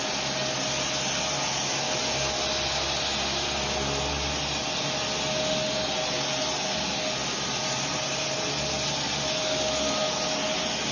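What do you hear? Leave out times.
Kenmore Progressive direct-drive upright vacuum cleaner running on carpet: a steady motor noise with a constant whine, its low rumble shifting slightly as it is pushed back and forth.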